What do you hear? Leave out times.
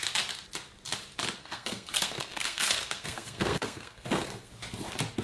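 Parcels being unwrapped by hand: packing tape ripping and plastic wrapping crackling, with irregular taps and knocks on cardboard.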